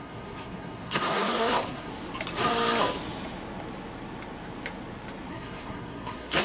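Vacuum desoldering gun's pump running in three short bursts, each under a second: a motor hum with a rush of suction air as molten solder is drawn off circuit board joints. The bursts come about a second in, again at two and a half seconds, and near the end.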